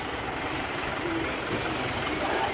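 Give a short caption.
A pickup truck's engine running with a steady low hum as the truck creeps slowly past close by, with faint voices of people in the background.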